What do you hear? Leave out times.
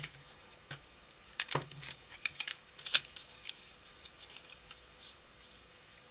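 Small plastic parts of a mobile phone being handled and fitted together: scattered clicks and rustling of the casing, circuit board and wires.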